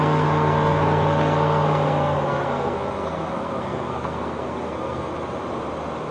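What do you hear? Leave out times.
Flight Design CTSW's Rotax four-cylinder engine and propeller droning steadily, heard inside the cockpit.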